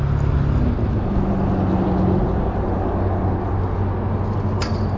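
An engine running steadily: an even, low hum that holds its pitch, with a faint click about four and a half seconds in.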